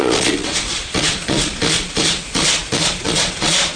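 Bristle brush scraping oil paint onto a stretched canvas in short vertical strokes, a run of soft quick brushing sounds about three a second.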